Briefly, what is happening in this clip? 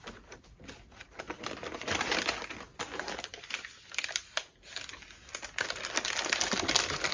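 Wrapping crinkling and rustling as it is handled by hand.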